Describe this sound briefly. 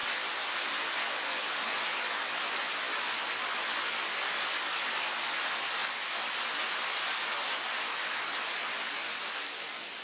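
Waterfall water rushing steadily down a rocky cascade.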